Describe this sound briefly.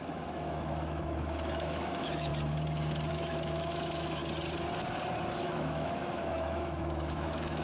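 Cat 257B compact track loader's diesel engine running as the machine drives and turns on its tracks, with a whine that rises and falls.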